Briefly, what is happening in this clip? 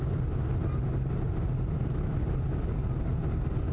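Boeing 747-400's jet engines running at low power, heard inside the cabin as a steady low rumble while the airliner taxis.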